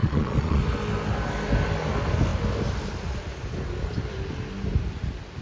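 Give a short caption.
Wind buffeting the microphone with a low rumble throughout, and a car passing on the road.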